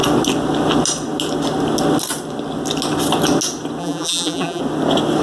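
Mouth sounds of someone eating a mussel in butter sauce straight from the shell, with scattered sharp clicks of shell and mouth.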